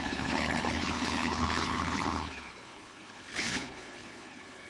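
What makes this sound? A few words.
tank engine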